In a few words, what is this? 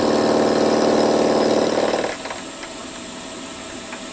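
milling machine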